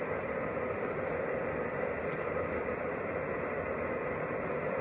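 Xiegu G90 HF transceiver receiving upper sideband on the 10-meter band: a steady hiss of band static from its speaker, with no station on the frequency and nothing above the narrow sideband receive filter.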